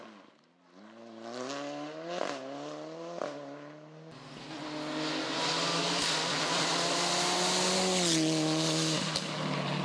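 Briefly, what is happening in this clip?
Rally cars at full throttle on a tarmac stage, engines climbing in pitch through the gears with a short break at each shift.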